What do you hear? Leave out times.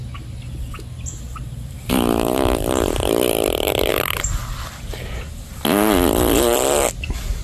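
Roosters crowing.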